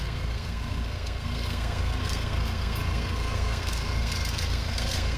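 Safari vehicle's engine idling with a steady low rumble.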